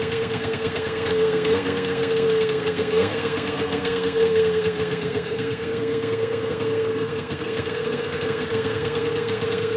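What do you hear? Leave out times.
1976 John Deere 300 snowmobile's two-stroke engine idling steadily just after a cold start, with a few short blips of the throttle in the first two-thirds.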